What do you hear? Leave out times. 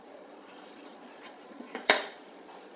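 Separate sharp knocks from handling wooden beehive parts.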